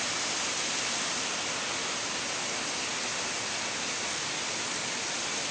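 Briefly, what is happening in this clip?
Steady rain falling on banana leaves and dense foliage and onto a waterlogged yard.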